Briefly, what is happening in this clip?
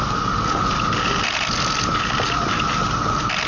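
Camera shutters firing in short bursts of quick clicks, scattered irregularly, over a steady high-pitched hum.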